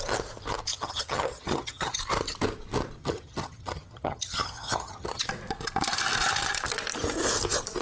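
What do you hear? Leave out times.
Hard clear ice being bitten and chewed close to a clip-on microphone: a dense, rapid run of sharp cracks and crunches.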